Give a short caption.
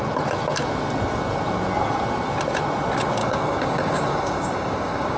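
Blue tit pecking at the entrance hole of a wooden nest box.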